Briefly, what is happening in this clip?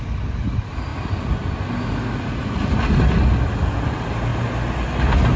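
Mack LEU garbage truck with a Heil Half/Pack body working a trash route.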